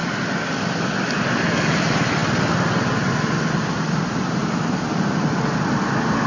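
Steady rushing outdoor background noise with a faint hum, growing a little louder about one and a half seconds in.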